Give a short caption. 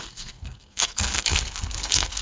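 Handfuls of dry soap stripes (thin soap shavings) crushed and squeezed between bare hands: a dense, crisp crunching and crackling that goes on without a break.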